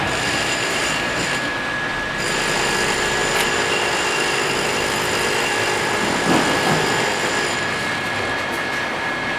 L'Aquila, Piazza Palazzo - 2017-05-29 08-Pzza Palazzo
29 May 2017, 15:00